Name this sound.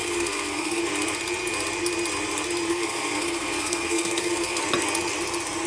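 stand mixer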